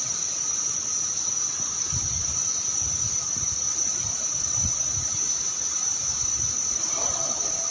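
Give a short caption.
Steady high-pitched chirring of insects that does not let up.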